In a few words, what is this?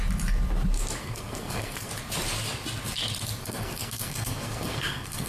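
handling noise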